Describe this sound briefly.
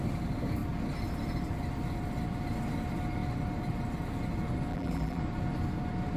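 Inside an Alexander ALX300-bodied MAN 18.220 single-deck bus on the move: its six-cylinder diesel engine running steadily under a heavy rumble of road and body noise, with a thin steady whine above it.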